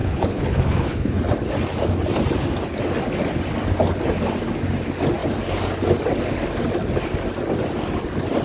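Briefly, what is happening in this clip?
Wind buffeting the microphone and seawater splashing along a moving boat: a steady rush.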